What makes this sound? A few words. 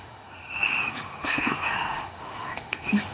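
whisper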